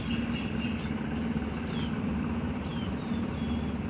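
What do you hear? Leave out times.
Birds calling throughout with many short, high, falling chirps and now and then a quick trill, over a steady low hum that is the loudest part of the sound.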